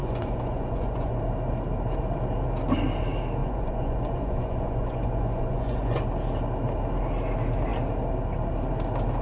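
Steady low hum of a parked car running, heard inside the cabin, with a few faint clicks and rustles from someone eating fried chicken.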